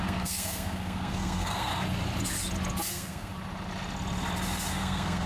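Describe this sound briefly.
Diesel engine of a snowplow salt-spreader truck running as it manoeuvres.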